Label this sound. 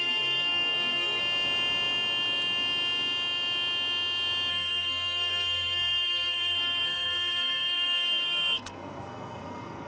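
warning tone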